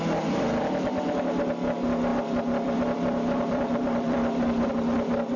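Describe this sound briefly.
1965 Evinrude Fisherman 6 hp two-stroke outboard pull-started on starting fluid with the choke closed.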